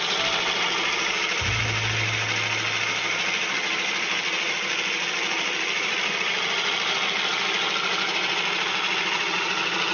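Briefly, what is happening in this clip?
Homemade syringe twin-cylinder model engine and its small DC motor running steadily, a continuous mechanical whir and rattle.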